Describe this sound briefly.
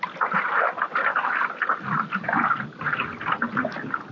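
Stand-up paddle strokes through lake water, with water moving against the paddle and board in irregular bursts.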